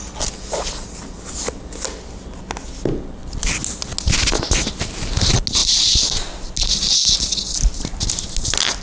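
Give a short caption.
Handling noise from a notebook and pen: scattered clicks and paper rustles.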